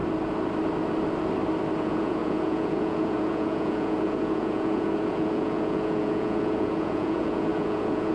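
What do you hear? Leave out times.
2017 Jeep Renegade Trailhawk driving slowly over a rough dirt trail: steady engine and tyre noise with a constant hum.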